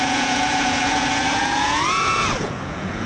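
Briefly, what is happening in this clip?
ImpulseRC Alien 5-inch FPV quadcopter's brushless motors and propellers whining, heard from on board, the pitch sweeping up and down with the throttle. The whine drops away briefly several times and climbs back.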